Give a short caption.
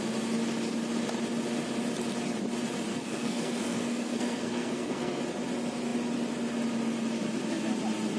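Pickup truck driving along, heard from its open cargo bed: a steady engine hum with road and wind noise.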